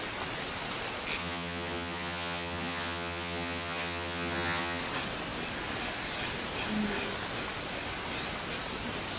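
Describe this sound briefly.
Steady high-pitched chorus of rainforest insects, several shrill bands running together without a break.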